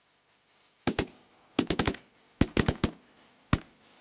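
Volley of shotgun shots from several duck hunters firing at once at a passing flock: about ten sharp reports in quick, overlapping clusters over less than three seconds, starting about half a second in, with one last shot near the end.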